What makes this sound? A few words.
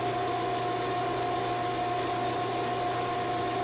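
lathe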